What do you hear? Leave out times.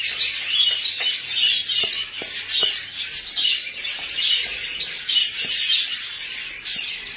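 A flock of small caged birds chirping and chattering continuously in high, rapid notes, with a few faint knocks from mixing food in a plastic bowl.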